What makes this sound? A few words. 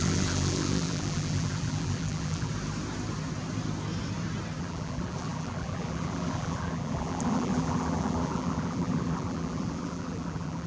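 motor vehicle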